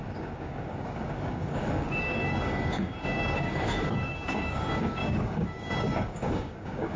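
Double-decker bus heard from inside on the upper deck: running rumble with knocks and rattles. From about one and a half seconds in, a steady high whine cuts in and out several times as the bus moves off.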